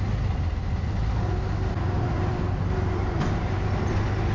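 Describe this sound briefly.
Auto-rickshaw engine running steadily as it drives through town traffic, heard from inside the open cabin. Vehicle horns toot briefly several times.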